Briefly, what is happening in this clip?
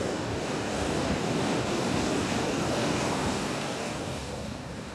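Ocean surf: waves breaking and washing up the sand.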